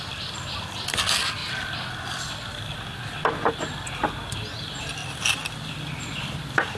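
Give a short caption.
A metal spoon clicking sharply against a bowl a few times.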